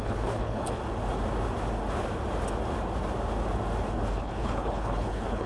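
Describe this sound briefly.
Steady in-cabin road noise of a vehicle driving at highway speed on a wet, snowy road: a constant low rumble of tyres and engine with a steady low hum underneath.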